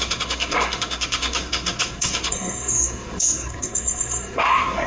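Baby common marmoset calling in alarm: a rapid run of tiny clicking chirps for the first two seconds or so, then a string of sharp, very high-pitched calls that sweep downward, with a lower call shortly before the end.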